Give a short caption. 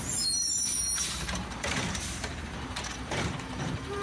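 Front-loading garbage truck with a Curotto-Can arm picking up a wheeled trash cart: the diesel engine runs steadily while the arm's grip and the cart clank and bang several times. Later the engine revs up and back down as it drives the hydraulics to lift and dump the cart.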